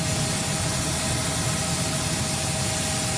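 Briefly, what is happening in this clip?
Helicopter heard from inside the cabin during lift-off and climb.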